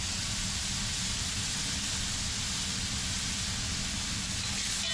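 Steady hiss over a low rumble: vegetables frying in coconut oil in a pot on a restaurant kitchen stove.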